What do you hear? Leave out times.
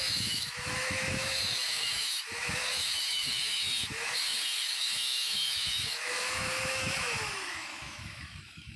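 Handheld electric power tool cutting through the thin steel wire spokes of a fan guard: a loud run of cutting noise over the motor's whine, which dips and picks up again a dozen or so times as it is eased off between cuts.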